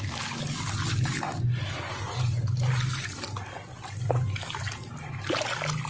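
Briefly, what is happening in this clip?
Dry sand-and-cement chunks crumbling in the hand, the grit pouring and pattering down into a tub of water.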